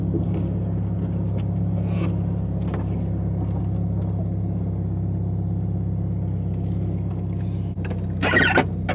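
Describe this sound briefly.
A few clicks and knocks.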